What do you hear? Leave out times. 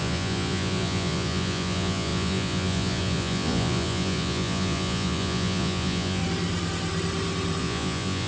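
A powered-up Okuma 2SP-150H dual-spindle CNC chucker gives a steady machine hum with several held tones, and a few faint knocks come through it.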